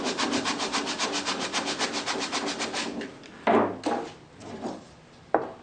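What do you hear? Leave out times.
Cedar strips knocked and handled with scattered wooden clicks and taps.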